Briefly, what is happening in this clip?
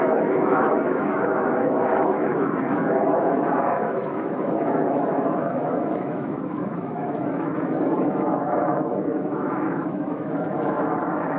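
Ship horns sounding in one long, continuous blast: several pitched tones overlap and waver slightly, and the sound swells and eases a little without stopping.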